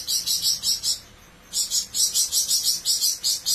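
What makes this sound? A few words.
songbird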